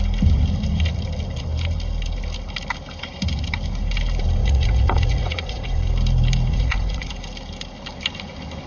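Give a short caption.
Underwater sound picked up by a snorkeler's camera: a muffled, wavering low rumble of moving water with scattered faint clicks.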